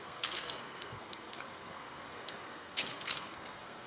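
Aluminium foil crinkling and crackling under fingers as food is scooped up by hand, in short clicky bursts: a cluster about half a second in, several around three seconds, and a sharp one just after four seconds.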